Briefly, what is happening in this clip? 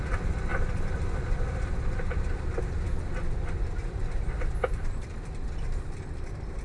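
Fire engine heard from inside its cab while driving: a steady low engine and road rumble, with frequent small rattles and clicks.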